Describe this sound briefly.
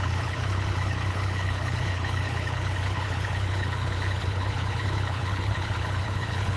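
A 2019 Yamaha MT-09's three-cylinder engine starts just after an oil change, run so the fresh oil circulates.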